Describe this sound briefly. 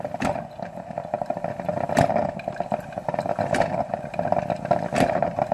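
Electric drip coffee maker brewing: a steady run of irregular, rapid bubbling, broken by a few sharper clicks.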